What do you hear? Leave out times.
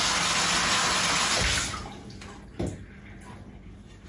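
Water running from a tap into a kitchen sink.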